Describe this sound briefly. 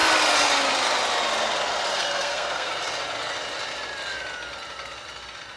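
Black & Decker 1400 W circular saw running.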